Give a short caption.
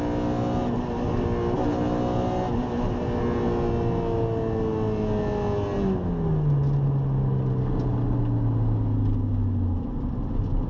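Honda Integra's four-cylinder engine, heard from inside the cabin.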